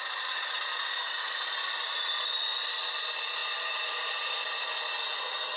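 Model diesel locomotive and its coaches running along the track: a steady whir and rattle of the motor and the wheels on the rails.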